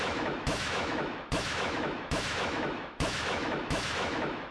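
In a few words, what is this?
soundtrack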